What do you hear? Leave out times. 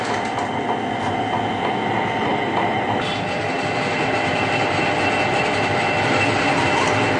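Belt-driven metal lathe with a stepped cone pulley running, its spindle turning a steel workpiece against the cutting tool: a steady mechanical rumble and rattle with a faint even whine.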